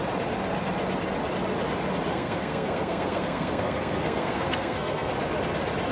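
Steady hum and whir of a running DTF printer line, its powder shaker and dryer with cooling fans, holding an even level with a constant low hum throughout, over a background din.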